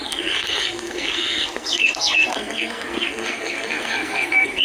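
Alexandrine parakeet calling: a run of chirps and short whistled squawks, some gliding up and down, then a quicker string of short notes in the second half. A few sharp clicks come in between.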